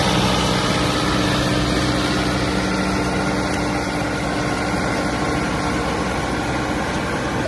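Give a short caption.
Farm tractor's diesel engine running steadily while it works a flooded, muddy field with cage wheels and a cultivator.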